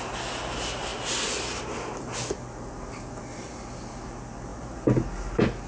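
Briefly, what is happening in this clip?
Cardboard sleeve of a CPU retail box sliding off the inner box with a soft papery rubbing.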